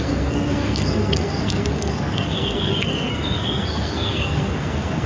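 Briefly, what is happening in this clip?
Kitten chewing wet cat food, with small wet clicks and smacks, over steady low outdoor background noise.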